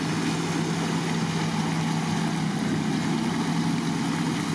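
Jeep Grand Cherokee WJ's V8 engine running at a steady low pitch as the 4x4 crawls through a flooded bog, its tyres churning through water and mud.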